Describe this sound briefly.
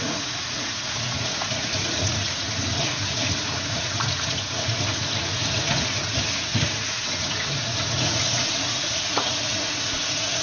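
Kitchen tap running steadily into a stainless steel sink as raw trout are rinsed under the stream, the rush of water shifting in strength now and then. A few small knocks stand out from the water.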